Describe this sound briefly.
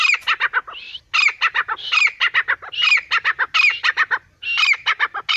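Grey francolin calling.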